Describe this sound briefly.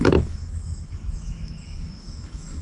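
Kayak paddle strokes dipping and splashing in river water: one early on.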